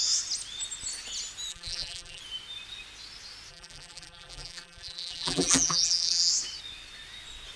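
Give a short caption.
Small birds chirping over and over in short high calls, with a few sharp knocks of kitchenware being handled.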